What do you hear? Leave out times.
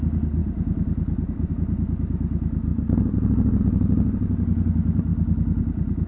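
Triumph Scrambler 1200 XC's 1200 cc parallel-twin engine running at low speed as the motorcycle rolls through an underground car park.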